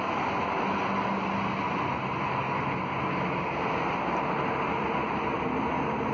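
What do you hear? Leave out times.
Steady jet aircraft engine noise.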